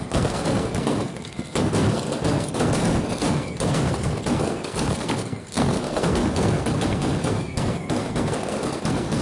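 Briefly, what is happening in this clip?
Mascletà firecrackers (masclets) going off in a dense, unbroken barrage of loud bangs.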